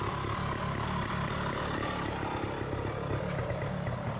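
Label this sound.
motorcycle engine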